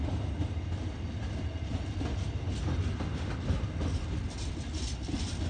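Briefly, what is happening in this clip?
Loaded iron ore freight train rolling past: a steady low rumble with the clickety-clack of wheels over rail joints.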